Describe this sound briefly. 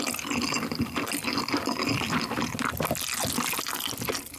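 Close-miked chewing of a mouthful of Bibigo king dumpling.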